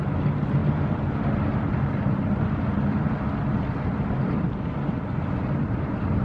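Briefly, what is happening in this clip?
Steady low rumble of a passing inland motor cargo ship's diesel engine, with wind buffeting the microphone.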